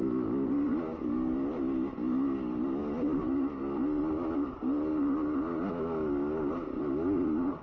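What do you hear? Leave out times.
Beta enduro motorcycle engine being ridden over a rough trail, its pitch rising and falling constantly as the throttle is worked.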